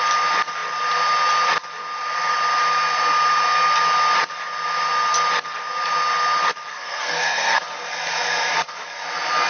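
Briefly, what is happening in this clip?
Table saw running with a steady high whine as wooden boards are fed through its circular blade.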